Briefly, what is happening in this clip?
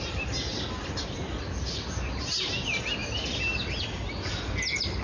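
Small birds chirping and twittering repeatedly over faint, steady background noise.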